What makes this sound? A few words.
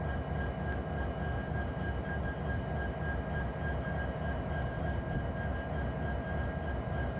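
diesel locomotive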